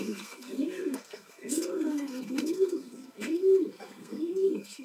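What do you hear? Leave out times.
Jacobin pigeon cooing.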